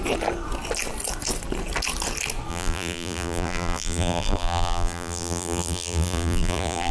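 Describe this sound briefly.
Close-up sounds of a person chewing and biting food, with many sharp mouth clicks.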